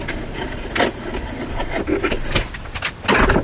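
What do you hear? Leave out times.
Chisel paring walnut by hand: light knocks and handling sounds.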